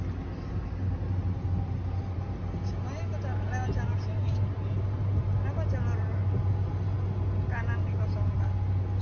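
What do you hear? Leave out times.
Steady low road rumble heard inside a car's cabin while it cruises on a highway.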